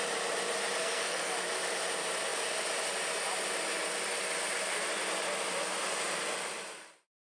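Holder C27C compact tractor running with its front rotary sweeper broom spinning, the bristles scrubbing slush off pavement: a steady mechanical whir over a rushing brushing noise. It fades out quickly near the end.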